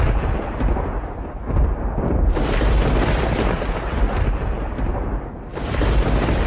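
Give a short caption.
Thunder: a rolling rumble.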